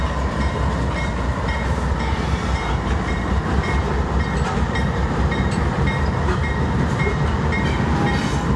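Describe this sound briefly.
Two CSX GE AC4400CW diesel-electric locomotives running past at low speed, a steady loud engine rumble.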